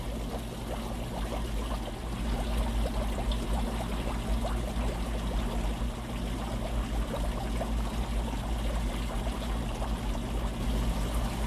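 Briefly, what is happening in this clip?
Water circulating in an aquarium tank full of trout, heard from underwater: a steady low hum under a dense crackle of bubbling, flowing water, unchanging throughout.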